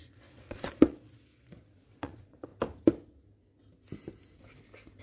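Paper shopping bag rustling and crinkling as a hand rubs a cat lying inside it, with a few sharp crackles about a half and two and a half seconds in.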